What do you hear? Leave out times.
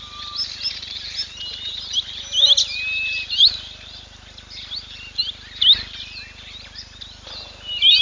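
Many small birds chirping and twittering together throughout.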